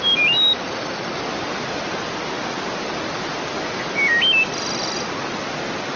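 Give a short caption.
Steady rush of river water pouring over a dam weir into rapids.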